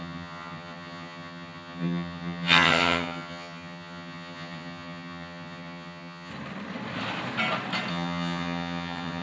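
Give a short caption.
Wheel loader's diesel engine idling steadily.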